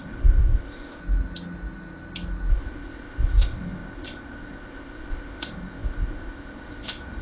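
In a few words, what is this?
clicking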